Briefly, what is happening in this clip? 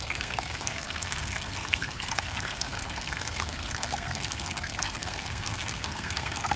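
Shallow forest creek trickling over stones: a steady babble of running water with many small plinks and drips.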